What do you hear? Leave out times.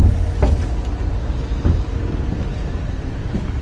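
Handling knocks on a fibreglass boat's hatches and cabin door.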